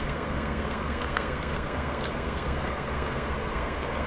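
A rolled paper tube being squeezed flat between the hands, making faint, irregular crinkles and crackles over a steady low hum.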